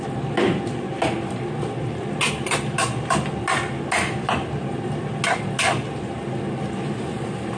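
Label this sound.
spatula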